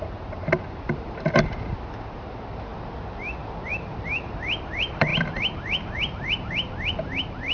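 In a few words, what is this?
cardinal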